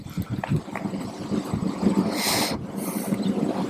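Golf club swishing through the turf on a short chip shot: a brief hiss-like swish a little past halfway, then a fainter one, over a steady low rumble.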